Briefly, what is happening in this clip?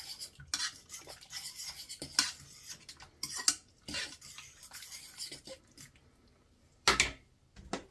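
Pots, dishes and cutlery clattering and scraping in a kitchen.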